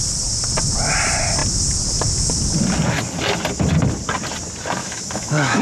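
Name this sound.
insects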